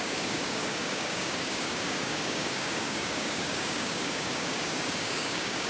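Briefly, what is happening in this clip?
Water of a small river cascade pouring over rocks and churning through rapids, a steady, unbroken rush.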